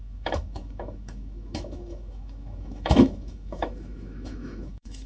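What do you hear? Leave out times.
Scattered small ticks and scrapes of a scalpel blade working on the hard plastic of a Ford Focus Mk2 dashboard storage lid, trimming where the broken catch was cut off.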